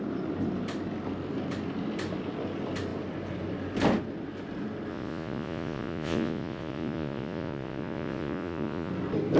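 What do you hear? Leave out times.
Cliffside funicular car running down its steep track, a steady rumble from the car and rails with scattered clunks and clicks.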